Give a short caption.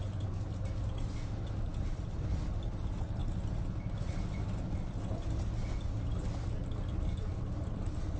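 Inside a moving Ikarus-bodied DAF single-deck bus: a steady diesel engine drone with a whine that rises and falls with the bus's speed.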